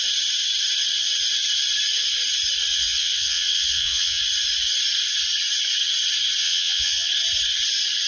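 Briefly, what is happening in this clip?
Loud chorus of many crickets chirping, a dense high-pitched ringing in several layered tones with a fast pulsing texture.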